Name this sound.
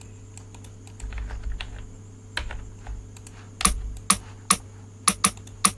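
computer keyboard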